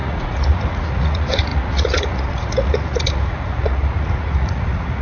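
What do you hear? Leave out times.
Squirrels cracking and chewing seeds.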